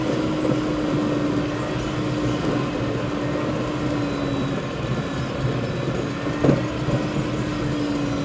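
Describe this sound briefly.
Car engine and tyre-and-road noise heard from inside the cabin while driving, the engine note dipping and rising with speed and gear changes.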